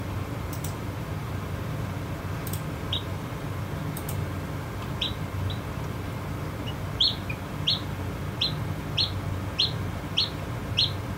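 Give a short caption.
Hatching chicken chick peeping.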